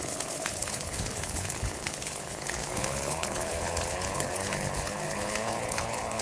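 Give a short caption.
Brush fire crackling in dry leaves and undergrowth, with many small snaps and pops. Under it a motor runs steadily.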